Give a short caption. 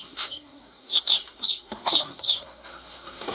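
Chickens clucking.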